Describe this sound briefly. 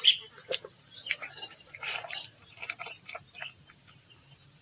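Insects buzzing in a steady, high-pitched drone, with bird chirps coming in bursts.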